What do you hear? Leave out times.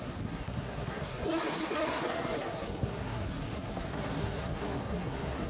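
Wind rushing over the microphone and tyre noise of a bicycle rolling on a paved road.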